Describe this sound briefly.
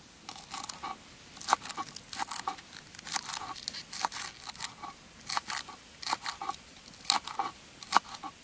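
Kitchen knife cutting green onions on a wooden cutting board.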